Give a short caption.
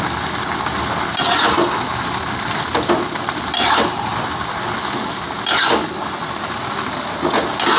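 Instant noodles sizzling in a wok over a gas burner.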